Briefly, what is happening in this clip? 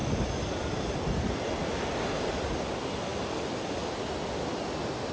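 Surf breaking and washing up a sandy beach: a steady rush that swells and ebbs slowly.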